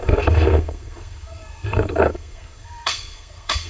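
Two loud, rough bursts with a deep rumble, then two sharp paintball shots about half a second apart near the end.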